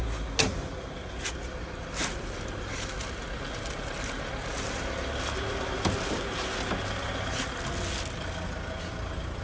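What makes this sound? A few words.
pliers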